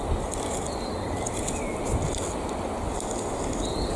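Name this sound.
outdoor ambience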